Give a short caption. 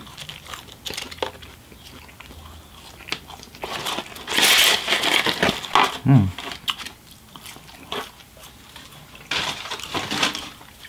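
Close-up eating sounds.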